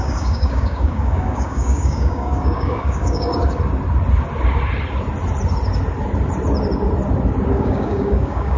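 Steady low outdoor rumble, with faint, short, high-pitched chirps of small birds every second or two.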